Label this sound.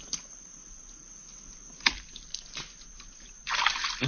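water splash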